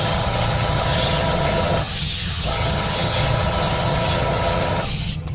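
Gravity-feed dual-action airbrush spraying paint in a steady hiss while sideways dagger strokes are laid down. A faint whistle within the hiss drops out briefly twice between strokes, and the air stops about five seconds in.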